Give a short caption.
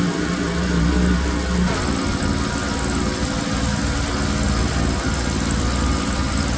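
Pressure washer running, its engine giving a steady low drone, with the hiss of the high-pressure water jet spraying onto a rug.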